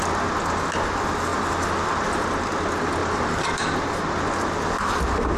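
Steady low mechanical hum with a few light metallic clicks of hand tools on the steering gear, and a dull knock near the end.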